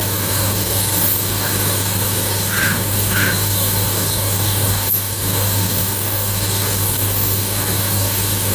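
CNC milling machine face-milling a thin, flat steel plate under flood coolant: a steady hum from the cutting spindle with coolant spray hissing, a few brief higher squeaks from the cut, and one sharp click about halfway through. The hum stops just before the end.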